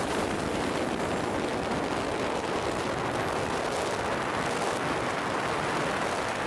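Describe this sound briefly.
Large RC sport jet model's turbine engine running, heard as a steady loud rush mixed with wind noise.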